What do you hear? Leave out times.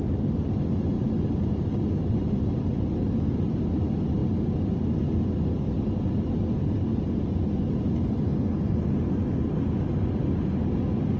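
Steady cabin noise inside an Airbus A320 in flight shortly after take-off: a deep, even rumble of the jet engines and rushing air, with faint steady hums above it.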